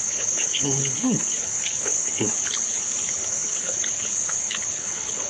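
Steady high-pitched drone of insects, with scattered small mouth clicks of chewing and a brief hummed vocal sound about half a second in.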